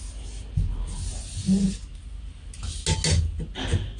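Handling noise from a motorhome's sliding window and its opening bar: faint rubbing, then a quick cluster of sharp clicks and knocks about three seconds in.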